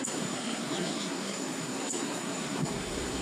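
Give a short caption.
Steady rush of flowing river water.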